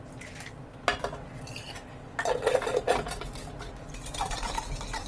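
Wet cement mix being stirred in a glass mason jar, scraping and clinking against the glass in uneven strokes, with one sharp clink about half a second in.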